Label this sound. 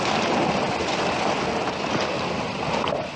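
ambient noise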